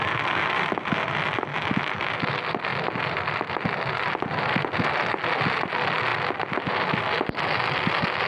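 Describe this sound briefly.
Fireworks crackling overhead.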